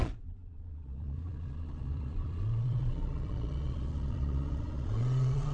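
A minivan's engine heard from inside the cabin as the van pulls away, rising steadily in pitch over several seconds as it accelerates. A sharp knock comes right at the start.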